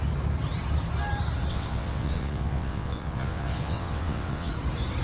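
Small birds chirping with short, high calls that repeat about once or twice a second, over a steady low rumble.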